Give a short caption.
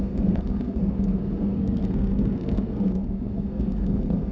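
Wind and road noise on a bicycle-mounted action camera riding in a road-race bunch: a loud, steady rumble with a constant hum under it.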